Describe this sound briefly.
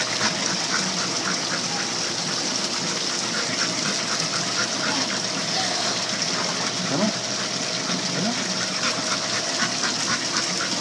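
Dog panting in quick, short repeated breaths, over a steady high hiss.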